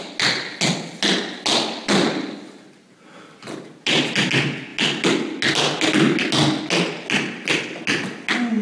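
Tap shoes striking a wooden floor in sharp, evenly spaced taps, about two to three a second. The tapping pauses for about a second and a half, then resumes as a steady run of taps.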